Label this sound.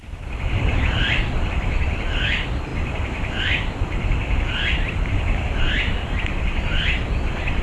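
bird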